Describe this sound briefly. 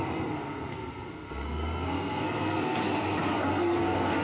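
XCMG XE370CA excavator's diesel engine running under load with its hydraulics whining, the whine rising and falling as the boom and bucket move, and scattered metal clanks from the bucket and linkage while it digs and dumps sand.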